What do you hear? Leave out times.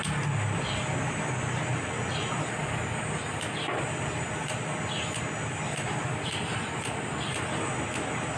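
Scissors snipping hair.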